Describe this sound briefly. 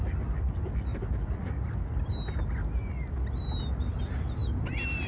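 Waterbirds calling.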